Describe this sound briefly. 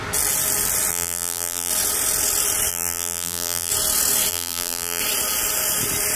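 50 W fiber laser marking machine firing on a 0.5 mm brass sheet.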